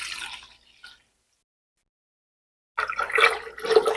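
Water pouring from a plastic bottle into a plastic pitcher. It is a faint pour that fades out about half a second in, then complete silence for about two seconds, then the splashing pour starts again about three seconds in.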